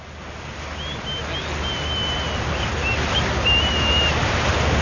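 Fishing boat under way on the river: a steady low motor rumble with water and wind noise, fading in over the first few seconds. A few faint, high, wavering chirps come through in the middle.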